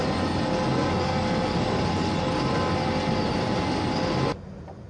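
Twin-shaft mixer drive of a mobile concrete batching plant running: Siemens electric motor and belt-driven pulley giving a loud, steady mechanical hum with several steady tones over a low rumble. It cuts off abruptly about four and a half seconds in.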